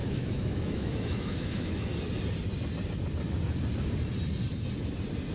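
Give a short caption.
Double-stack container cars of a freight train rolling past at close range: a steady rumble and rattle of steel wheels on the rails.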